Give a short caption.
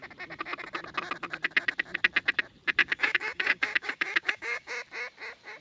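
Waterfowl calling: ducks quacking and geese honking, in fast runs of repeated calls that rise and fall throughout.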